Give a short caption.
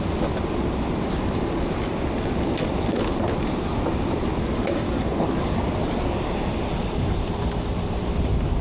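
Steady rushing cabin air-conditioning noise inside a parked Boeing 777-300ER during boarding.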